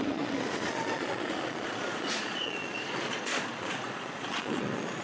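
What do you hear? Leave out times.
Diesel engine of a Heil Durapack 7000 automated side-loading garbage truck idling.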